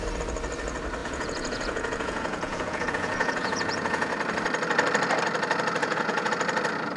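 Simson moped's small two-stroke engine running with a fast, even beat as the bike rolls up and stops, then switched off near the end.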